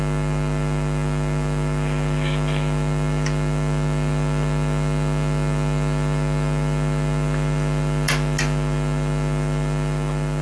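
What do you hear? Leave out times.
Steady electrical hum, buzzy with a long stack of even overtones.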